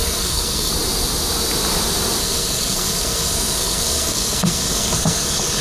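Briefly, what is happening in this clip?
Honey bees buzzing steadily around an opened hive, stirred up by the intrusion.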